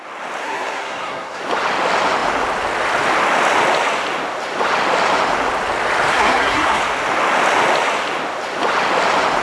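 Sea waves washing, fading in and then swelling and ebbing in surges about every second and a half.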